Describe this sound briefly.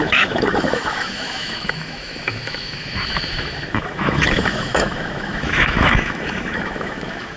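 Scuba diver breathing through a regulator underwater, heard muffled inside a GoPro housing.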